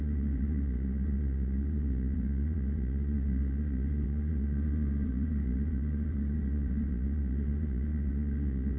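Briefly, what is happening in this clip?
Ursus C-355 tractor's diesel engine running steadily while pulling a two-furrow mouldboard plough through heavy soil.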